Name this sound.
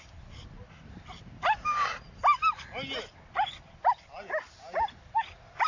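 dog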